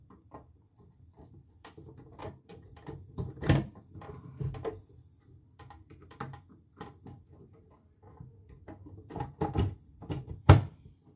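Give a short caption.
Scattered knocks and clicks of plastic parts as a portable embroidery machine is handled and fitted back together.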